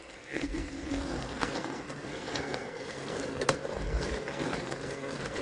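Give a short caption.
Landxcape 790 robotic lawn mower working through wet fallen leaves and weeds: crinkling and crackling of leaves with scattered clicks.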